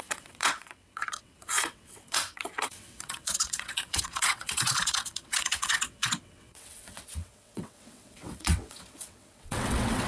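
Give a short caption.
Typing on a computer keyboard: quick runs of key clicks broken by short pauses.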